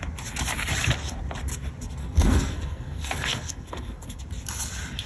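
Pages of a paper planner being turned by hand: soft rustling, with one sharper, louder page flap about two seconds in.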